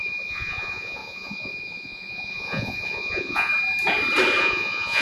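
Machinery in a paper-straw production line running with a steady high-pitched whine, while a rushing hiss swells up a few times in the second half.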